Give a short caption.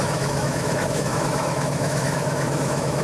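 Twin ALCO WDG-3A diesel locomotives chugging steadily under power as they pull the train, heard from a coach behind them over wind and rail noise. Each is driven by a 16-cylinder ALCO 251 engine.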